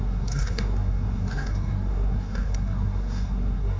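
Close-miked chewing of a crunchy cracker, with a crackly crunch about once a second, four in all. A steady low electrical hum runs underneath.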